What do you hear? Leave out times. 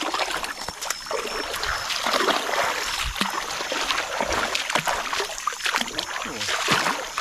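Shallow river water sloshing and splashing without pause, in many small irregular splashes, as a fishing net is worked in the water.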